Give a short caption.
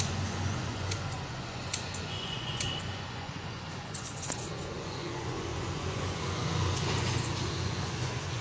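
Barber's scissors snipping hair in scattered, irregular clicks over a steady low hum.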